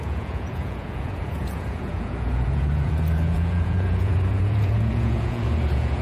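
A motor vehicle's engine passing on the street, a low hum that gets louder from about two seconds in over a steady background of traffic noise.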